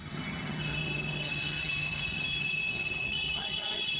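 Indistinct voices in the background over a steady high-pitched whine.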